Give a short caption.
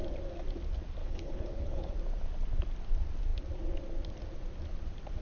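Muffled underwater sound picked up by a camera in its waterproof housing.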